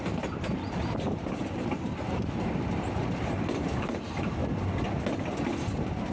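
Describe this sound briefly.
Narrow-gauge train heard from inside a moving carriage: a steady rumble with wheels clicking over the rail joints.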